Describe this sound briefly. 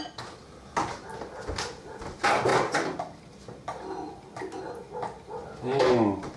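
Metal spoon and kitchen utensils clinking and knocking against a glass mixing bowl: scattered sharp clicks.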